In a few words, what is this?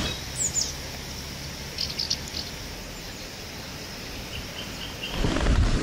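bird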